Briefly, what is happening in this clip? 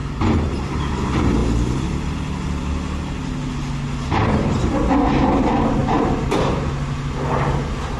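Loaded Mitsubishi Fuso diesel cargo truck driving up a steel loading ramp into a ferry, its engine running under load.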